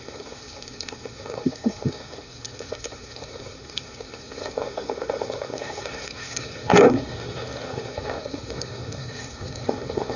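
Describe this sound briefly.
Underwater ambience heard through a camera housing: a constant scatter of faint crackling clicks and soft water rushes.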